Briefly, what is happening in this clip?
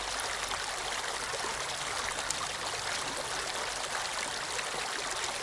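Shallow stream running over rocks, a steady, even trickle and splash of water.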